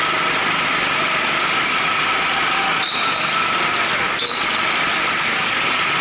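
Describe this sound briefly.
Rental go-karts powered by twin Honda GX200 single-cylinder four-stroke engines running hard around the track, a steady loud engine drone. Short high tyre squeals come through several times in the corners.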